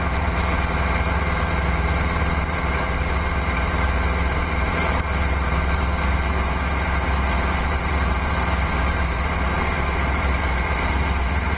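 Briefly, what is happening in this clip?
Ultralight trike's engine and propeller droning steadily in flight, with a heavy rumble of wind over the wing-mounted camera.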